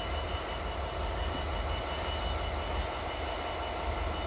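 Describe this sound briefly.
Class 66 diesel-electric locomotive's two-stroke V12 diesel engine running under power with a steady deep rumble as it draws a container freight train slowly away. Steady high-pitched tones sit over the rumble.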